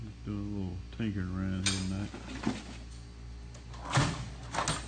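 Metal hand tools clanking as they are handled and set down, a few separate clanks with the loudest about four seconds in.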